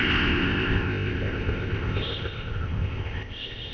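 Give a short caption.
A motor scooter passing close alongside.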